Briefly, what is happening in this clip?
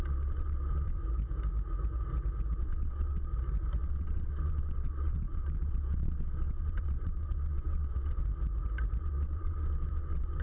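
Wind rushing over the microphone of a camera riding on a road bike at race speed: a heavy, unbroken low rumble with a steady hum above it.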